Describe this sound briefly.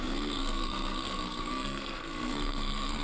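Dirt bike engine heard from a helmet camera, its pitch rising and falling as the throttle is worked over sand.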